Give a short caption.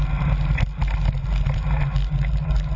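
Steady low rumble of ride noise on a camera carried on a mountain bike moving along a dirt trail. A few short, louder rattles come through now and then.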